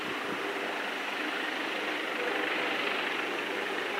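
Steady distant mechanical drone with a hiss, the background noise of an airport, with no distinct events.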